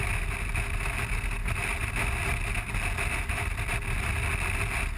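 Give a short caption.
Steady wind rush and low rumble on the bike-mounted camera's microphone at highway speed, over the constant drone of a BMW R 1200 motorcycle's boxer-twin engine cruising without change in revs.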